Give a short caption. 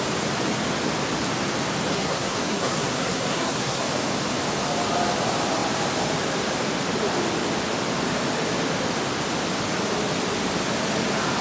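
Steady rush of water churned by the jets and inflows of an indoor thermal bath pool, an even, unbroken hiss that echoes in the tiled hall.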